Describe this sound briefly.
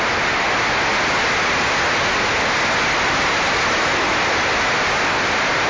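Loud, steady rushing noise of airflow and propeller picked up by the onboard Mobius mini camera's microphone on a Mini Talon RC plane in flight, with no clear motor whine standing out.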